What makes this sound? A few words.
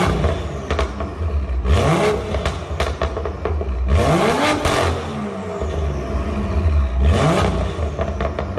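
car exhaust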